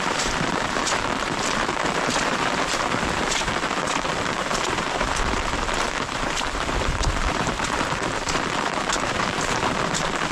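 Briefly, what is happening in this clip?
Steady rain falling on the ground and nearby surfaces.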